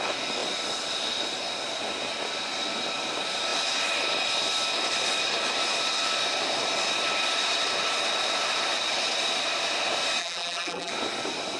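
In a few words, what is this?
jet engine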